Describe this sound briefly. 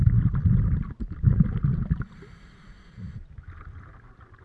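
Scuba diver breathing through a regulator underwater.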